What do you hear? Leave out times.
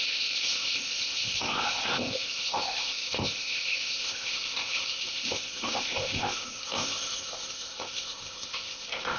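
Hot oil sizzling steadily in frying pans with breaded pieces and french fries frying.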